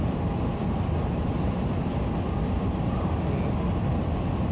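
Steady low rumbling noise on the open deck of a ferry at sea: wind across the microphone over the drone of the ship.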